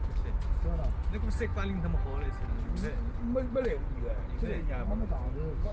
Huangxing Park, Yangpu District - Play cards
A group of older people playing cards and chatting, Binaural recording, Zoom H6+ Soundman OKM II ( SoundMap20131122- 3 )